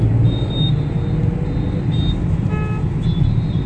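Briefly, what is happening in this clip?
Suzuki hatchback driving along, heard from inside the cabin.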